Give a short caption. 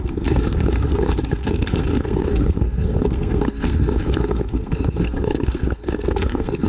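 Mountain bike rolling down a rocky dirt trail, heard through a handlebar-mounted camera: a dense, uneven rumble of tyre noise with constant knocks and rattles as the bike jolts over stones and roots.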